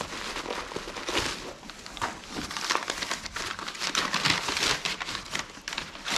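Packing paper being crumpled and rustled by hand as a box is unpacked, an irregular crackling rustle with many short sharp crinkles.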